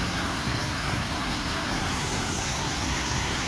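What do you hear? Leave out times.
Gaganachukki waterfall in full flood flow: a loud, steady rush of water pouring over the rocks, without a break.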